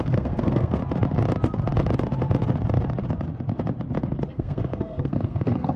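Fireworks display: a dense, continuous run of sharp bangs and crackles, with a crowd's voices underneath.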